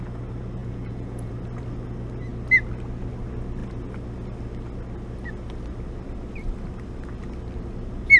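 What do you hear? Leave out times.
Osprey calls.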